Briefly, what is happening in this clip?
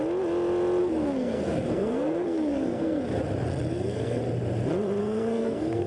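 Demolition derby car engine running through open exhaust stacks that stand straight up through the hood, revved hard again and again.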